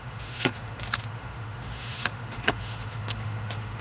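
Pokémon trading cards being flicked through by hand: several light clicks of card against card, about one every half second, over a steady low hum.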